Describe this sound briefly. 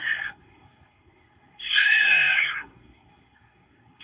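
Kitten meowing.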